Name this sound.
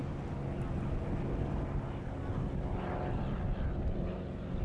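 engine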